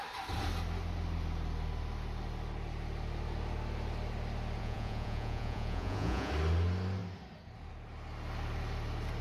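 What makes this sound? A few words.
diesel engine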